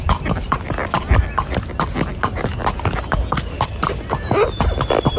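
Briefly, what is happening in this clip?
Horse's hooves clip-clopping at a walk.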